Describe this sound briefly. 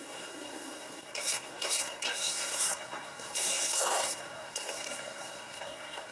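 Tamarind crab curry simmering with a faint hiss in a steel karahi.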